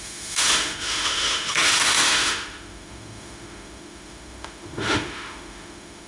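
Hard objects being handled and set down on a tabletop: a few light clicks, then two sharp knocks about a second apart, each followed by a clattering rattle, and a softer knock near the end.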